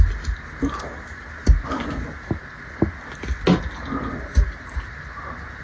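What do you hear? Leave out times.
X-Acto hobby knife shaving wood off a hexagonal drawing pencil: a dozen or so short, irregular scraping clicks as each sliver is cut.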